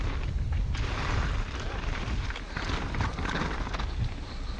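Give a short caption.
Mountain bike descent heard from a rider-mounted action camera.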